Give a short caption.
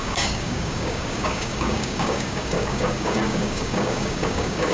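Flat brush spreading white glue over an MDF box: faint, irregular brush strokes and light ticks.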